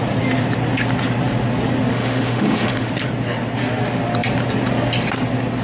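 Steady low hum of the restaurant room with a handful of short sharp clicks and knocks at the table, the loudest about two and a half seconds in.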